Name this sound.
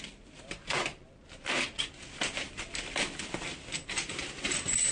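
bubble wrap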